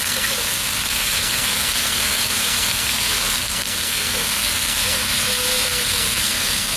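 Splash-pad fountain jets and a fire-hydrant sprayer spraying water that splatters on the wet concrete, a steady hiss.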